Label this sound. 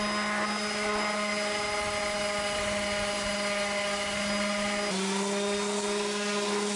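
power saw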